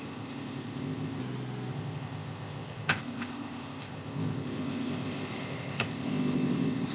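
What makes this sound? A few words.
mini excavator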